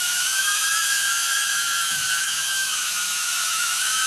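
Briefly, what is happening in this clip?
FuryBee F36 mini quadcopter's four small motors and propellers whining high as it hovers and flies, the pitch wavering up and down as it is steered.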